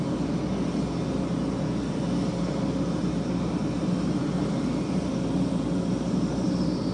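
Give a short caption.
Excavator's diesel engine running steadily, heard from inside the cab, with a faint high whine wavering in pitch over it.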